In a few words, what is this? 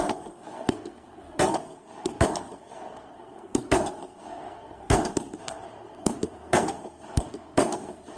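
fireworks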